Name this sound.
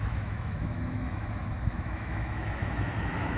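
aircraft engine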